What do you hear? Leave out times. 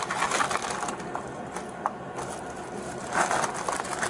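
Plastic snack and candy bags crinkling as they are handled and set down on a store counter, an irregular rustle with a few sharp knocks.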